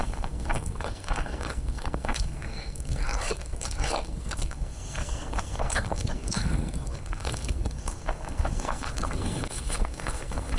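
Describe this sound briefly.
Close-miked ASMR eating: a person chewing and biting chicken curry and fufu with a full mouth. Many sharp, irregular clicks and smacks follow one another without a pause.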